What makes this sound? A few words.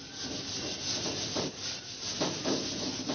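board rubbing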